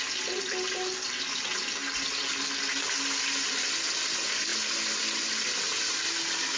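Pieces of beef sizzling in hot oil in an Instant Pot as they brown. The sizzle gets louder a little over two and a half seconds in, as another piece goes into the pot.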